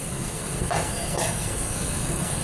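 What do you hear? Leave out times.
Steel spoon scraping and knocking against a kadai while spreading chicken filling.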